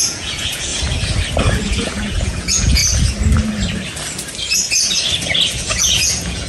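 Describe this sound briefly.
Small birds chirping in short, scattered calls, with low rumbling bumps underneath now and then.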